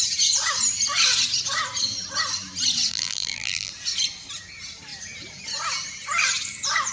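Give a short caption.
Yellow-faced parrots giving rapid squawks and chattering calls.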